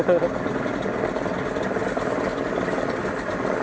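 A floatplane's propeller engine running steadily as the plane moves across the water, heard as a continuous drone.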